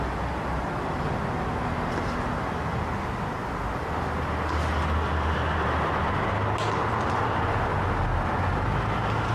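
Ceiling fans running: a steady hum and air noise, getting a little louder about halfway through, with one sharp click near the end.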